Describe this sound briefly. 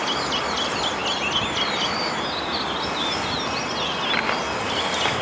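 Birds chirping over a steady outdoor background hum.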